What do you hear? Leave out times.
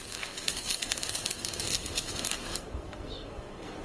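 Stick (arc) welding on steel rebar.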